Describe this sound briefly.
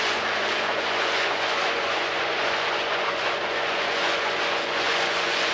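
Outboard motor of a coaching launch running steadily at a constant cruising speed, with a steady hiss of wind and water over it.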